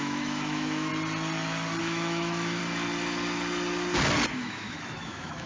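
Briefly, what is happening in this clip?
Toyota Supra turbocharged 2JZ straight-six engines making full-throttle pulls on a chassis dyno, each rising in pitch.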